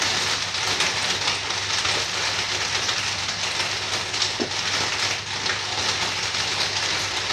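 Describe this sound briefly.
Steady rain, an even hiss with many fine ticks through it.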